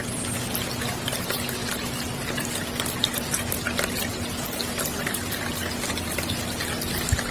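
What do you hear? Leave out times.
Water bubbling and splashing from a small ceramic bird-bath fountain's jet, over a steady low hum.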